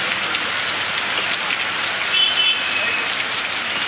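Heavy rain falling on a wet paved street: a steady hiss of drops striking the ground and puddles. A brief high-pitched tone sounds a little past the middle.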